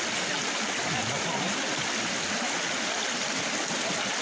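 Shallow rocky river flowing steadily over stones, an even rushing wash of water.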